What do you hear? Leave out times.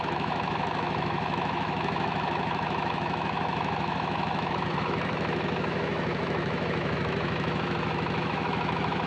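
Diesel engine of a trailer-mounted generator set running steadily.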